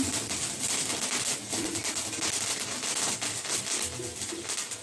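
Potassium permanganate and glycerin fire burning on a steel plate, crackling with irregular sharp pops as the reaction continues.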